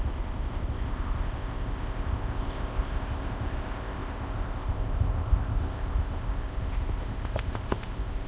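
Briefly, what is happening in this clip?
Steady, high-pitched chorus of forest insects buzzing without a break, with a low rumble and a few faint clicks underneath.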